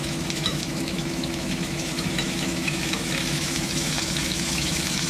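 Tofu slices sizzling as they shallow-fry, golden brown, in oil in a stainless steel skillet, with a metal slotted spatula scraping and turning them in light clicks.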